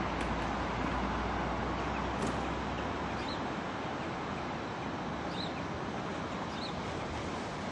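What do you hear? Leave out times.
Steady wash of surf from waves breaking along the beach, with a bird giving short high chirps over and over.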